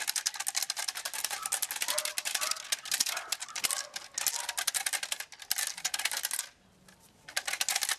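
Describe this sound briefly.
Belgian Malinois puppy growling with a rapid, rasping pulse as it bites and tugs a leather rag.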